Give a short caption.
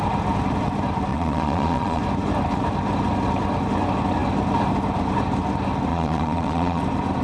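Dirt-track race car's engine heard from inside the cockpit.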